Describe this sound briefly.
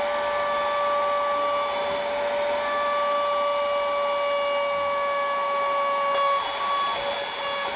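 Electric router running at full speed in an acrylic router jig, a steady high whine with small changes as acrylic box side panels are fed through to cut grooves.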